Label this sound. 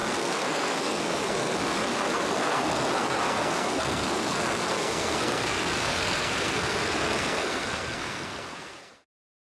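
wind noise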